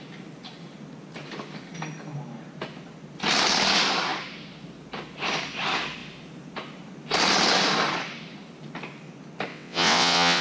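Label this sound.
impact wrench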